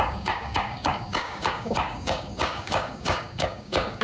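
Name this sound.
knife chopping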